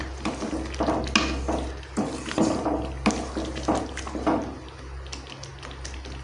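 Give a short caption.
Wooden spatula stirring thick egg curry gravy in a metal kadai.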